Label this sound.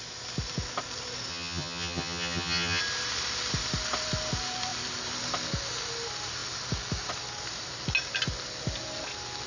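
sizzling meat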